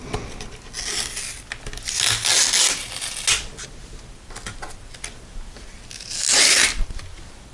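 Masking tape being peeled off the edges of a watercolour painting on paper, in several short ripping pulls, the longest and loudest about a second before the end.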